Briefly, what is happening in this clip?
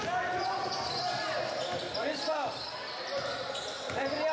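Basketball bouncing on a hardwood gym floor as players dribble, with voices calling and talking throughout in a reverberant hall.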